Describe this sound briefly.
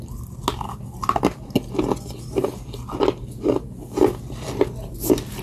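Close-up chewing of fired terracotta clay pottery.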